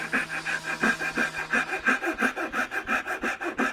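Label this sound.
hand saw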